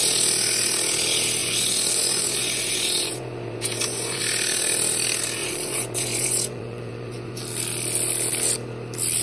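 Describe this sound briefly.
Wood lathe running with a steady hum while sandpaper is pressed against the spinning wooden lid, making a scraping hiss that stops briefly several times as the paper is lifted off and put back.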